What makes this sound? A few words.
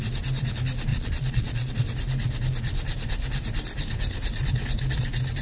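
cotton swab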